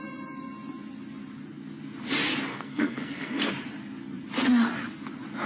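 A steady low hum of the film's ambience, broken by four or five short, sharp knocks or bumps in the middle.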